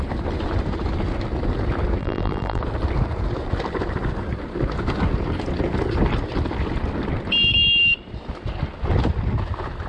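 Mountain bike rattling and jolting down a rough, stony trail, with heavy wind buffeting on the camera's microphone. About seven seconds in, a brake squeals briefly in a high, steady tone that cuts off after about half a second.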